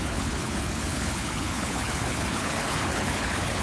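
Steady rushing noise on a ferry's open deck: wind buffeting the microphone, with a heavy low rumble, over the churn of the ship's white wake.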